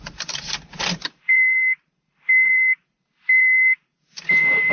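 A few clicks and knocks inside a BMW M2, then the car's warning chime sounding a single steady tone about once a second. About four and a half seconds in, the M2's turbocharged inline-six starts and settles into a low, steady run.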